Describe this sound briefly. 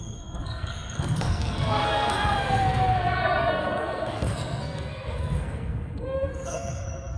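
A futsal ball being kicked and bouncing on a wooden gym floor, with players calling out to each other, all echoing in a large sports hall.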